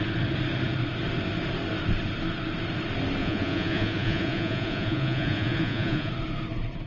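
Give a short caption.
Yamaha WR250 dirt bike engine running at cruising revs, its pitch rising and falling with the throttle, with a few sharp knocks from the bike over bumps.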